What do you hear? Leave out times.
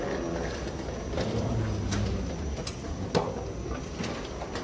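Airport terminal background noise on a moving escalator: a steady low hum with indistinct, muffled voices and scattered clicks and knocks.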